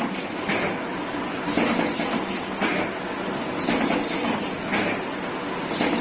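Automatic corrugated-cardboard partition assembling machine running, with a sharp noisy stroke about every two seconds as it cycles through its assembly motions.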